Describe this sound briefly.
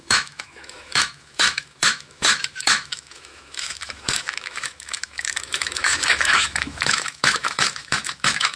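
A hammer strikes a screwdriver that is wedged into a microwave transformer's steel core to break the coil free.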